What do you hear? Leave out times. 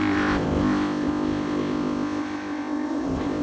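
A 450 cc supermoto's engine pulls under acceleration.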